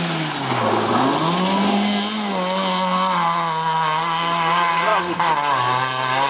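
Rally car engine revving hard as the car comes through a gravel corner and past. The revs dip sharply about half a second in, climb again and hold, then the engine note drops about five and a half seconds in.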